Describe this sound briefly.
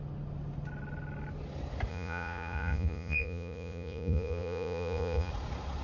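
Gate intercom call box dialing out: two short two-tone keypad beeps.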